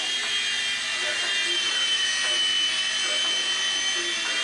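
Blade mSR micro RC helicopter's electric motor and rotor giving a high-pitched whine, rising slightly as it lifts off, then holding steady while it hovers.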